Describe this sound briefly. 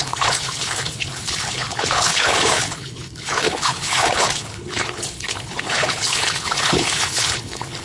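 Water splashing and sloshing in quick irregular bursts, with trickling between them.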